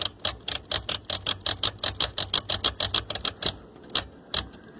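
Rotary input selector switch of a Nikko NR-515 stereo receiver clicking through its detents as it is turned back and forth, working freshly sprayed contact cleaner into the switch contacts. A fast run of about six clicks a second, slowing to a few spaced clicks near the end.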